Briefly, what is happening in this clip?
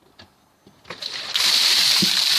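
A bucket of ice water tipped over a person's head, splashing over him and onto the ground.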